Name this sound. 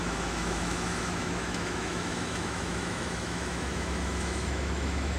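train horn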